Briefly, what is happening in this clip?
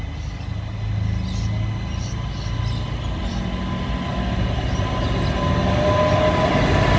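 Adelaide Metro 3000-class diesel-electric railcar passing close, its engine hum and running noise growing louder.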